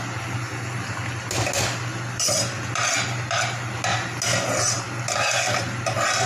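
A utensil scraping and turning long-grain rice in a nonstick pan. About a dozen short scrapes come one or two a second over a steady low hum from the stove area.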